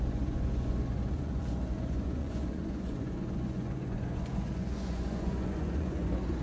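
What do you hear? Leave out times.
Komatsu PC195LC excavator's diesel engine running steadily under working load as it digs and loads soil, with a few sharp knocks and clanks scattered through.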